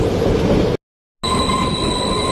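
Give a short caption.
Kalka–Shimla narrow-gauge toy train carriage running along the track, with loud wheel-and-rail noise and a steady high wheel squeal as it rounds a curve.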